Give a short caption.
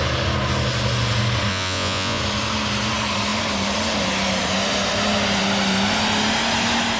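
Light Pro pulling tractor's engine under full power, dragging the weight sled down the track with a steady, loud engine note.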